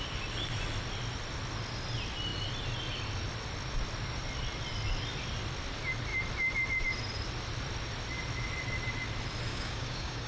種瓜坑, 埔里鎮桃米里, Nantou County - Stream and Birds
Bird sounds, in the woods, Stream sound